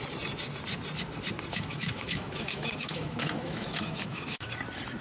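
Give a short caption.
A knife blade scraping and shaving a strip of bamboo in quick repeated strokes, in runs broken by short pauses. A steady high insect call drones behind it.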